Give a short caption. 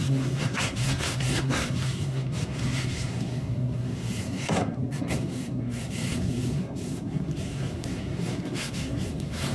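A paper shop towel rubbing and wiping over the metal frame of a truck's underside in irregular scrubbing strokes, over a low steady hum.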